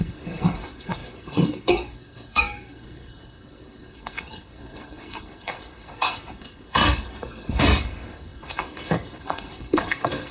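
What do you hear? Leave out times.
Cookware being handled: scattered clinks and knocks from a stainless steel pot, its glass lid and a wooden spoon stirring soup, with quiet gaps between.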